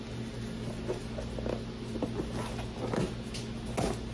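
Packaging of a new flat iron being handled: soft rustling and small clicks, with two sharper clicks about three seconds in and near the end.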